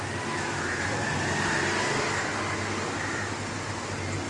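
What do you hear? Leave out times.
Steady background road-traffic noise.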